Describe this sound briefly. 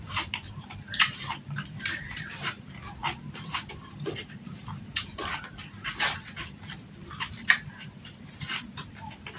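Close-miked chewing and mouth sounds of a person eating fried milkfish, rice and raw vegetables by hand: irregular wet clicks, smacks and crunches right through, over a faint steady low hum.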